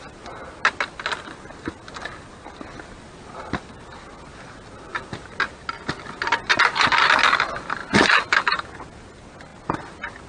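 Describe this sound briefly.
Footsteps and trekking-pole tips on limestone rock and scree: irregular sharp clicks of pole and boots striking rock, with small loose stones clinking and clattering.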